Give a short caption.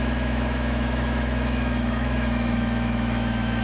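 Kubota BX compact tractor's three-cylinder diesel running steadily under load as the backhoe bucket is curled in to drag the mired tractor backwards through the mud.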